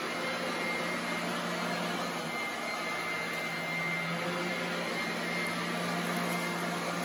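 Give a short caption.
Royal commercial upright vacuum cleaner running on carpet: a steady motor hum with a high whine over a rush of air, the hum shifting slightly in pitch a few times as it is worked over the floor.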